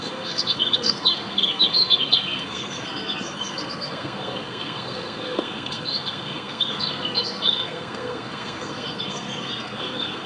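A small songbird singing in rapid, high twittering phrases, in three bouts with the loudest near the start, over a steady background hiss.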